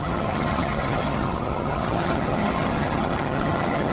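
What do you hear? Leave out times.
Strong thunderstorm wind rushing around a moving car, mixed with tyre and road noise, building steadily louder.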